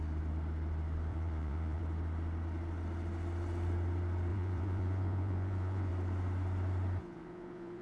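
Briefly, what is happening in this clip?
Mercedes-Benz E-Class Coupé driving at speed: a steady low engine hum over road and tyre noise.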